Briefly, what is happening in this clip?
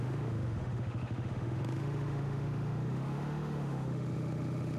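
Honda Monkey 125's single-cylinder four-stroke engine running at a steady cruise, with wind rushing over the microphone.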